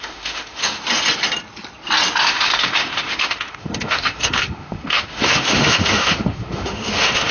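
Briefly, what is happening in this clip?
Belt of linked 20 mm cannon rounds for an AH-1Z Viper clinking and rattling as it is handled and fed into the gun's ammunition bay, in irregular bursts of metallic clatter.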